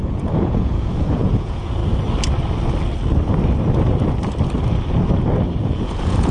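Wind buffeting the microphone of a GoPro mounted on a mountain bike rolling over a gravel track, with the rumble and rattle of the ride, and one sharp click about two and a half seconds in.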